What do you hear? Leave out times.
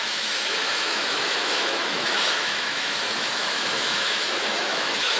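Ultra-high-pressure water jet at 1200 bar from an automatic pipe-cleaning head, blasting continuously with a loud, steady hiss.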